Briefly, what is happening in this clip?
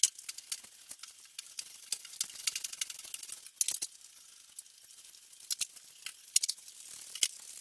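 Paint roller on an extension handle rolling white paint across a board tabletop: a faint, crackly hiss with frequent small clicks.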